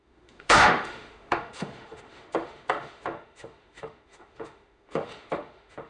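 A knife chopping, striking down repeatedly on a hard surface. The loudest strike comes a little under half a second in, then irregular strikes follow at about two to three a second, each with a short ringing tail.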